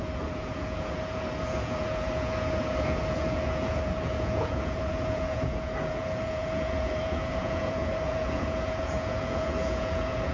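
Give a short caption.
Interior running noise of a JR East 211 series electric multiple unit: a steady low rumble from the wheels and bogies, with faint rail-joint clicks.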